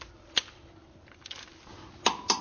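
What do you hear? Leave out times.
Click-type torque wrench breaking over at its set torque, giving several sharp metallic clicks, mostly in pairs, as the 13 mm torque-rod bolts reach 80 N·m.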